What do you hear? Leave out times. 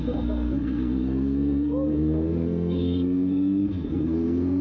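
Kawasaki Z900's inline-four engine accelerating through the gears in traffic, its pitch climbing and dropping back again and again with each upshift.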